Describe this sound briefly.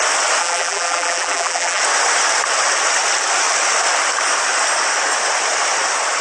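Mountain headwater stream running over rocks and small cascades: a steady, even rush of water, with a few faint clicks.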